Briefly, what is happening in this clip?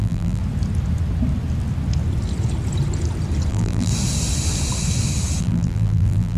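Scuba diver breathing through a regulator underwater.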